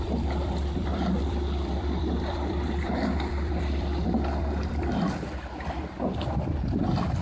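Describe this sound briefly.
Outboard motor of a coaching launch running steadily, with wind on the microphone and water noise.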